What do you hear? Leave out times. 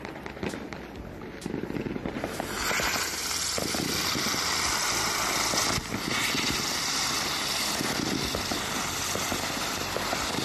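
Several Smile Face Spinner ground-spinner fireworks hissing and crackling on paving.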